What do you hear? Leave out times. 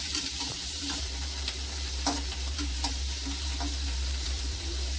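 Chopped onion and capsicum sizzling in a little hot oil in a metal kadhai, being lightly stir-fried. A perforated metal spatula stirs them, scraping and tapping on the pan now and then.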